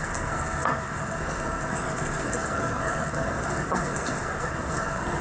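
Chana dal tikkis shallow-frying in hot oil, a steady sizzle as the first side browns. Two sharp clicks cut through it, one about a second in and a softer one near four seconds in.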